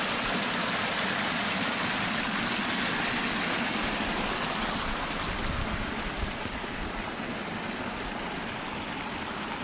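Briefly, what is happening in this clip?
Mountain creek water rushing steadily.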